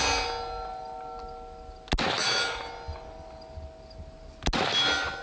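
Two semi-automatic shots from an H&K SL8-1 rifle, about two and a half seconds apart. Each is followed by the clear ring of a struck steel plate target fading over a second or two. The start holds the ring of the hit just before.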